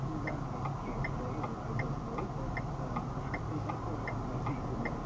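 A car's indicator flasher ticking steadily, about two to three clicks a second with alternating louder and softer clicks, over a low steady hum inside the stopped vehicle's cabin.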